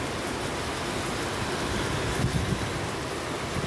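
Steady hiss of heavy rain falling, with a brief low thump about two and a half seconds in.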